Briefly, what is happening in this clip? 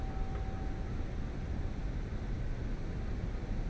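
Steady low rumble of background machinery with a constant faint whine running through it.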